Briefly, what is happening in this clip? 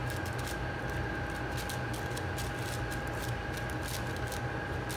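Steady low machine hum with a constant whine, under light crinkling and rustling of a plastic sheet as gloved hands press a raw minced chicken patty flat inside it.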